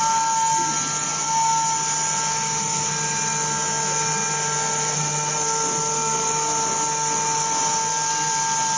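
CNC door lock machine's high-speed spindle running steadily, cutting into the edge of a wooden door panel: a steady high whine over a hiss of cutting.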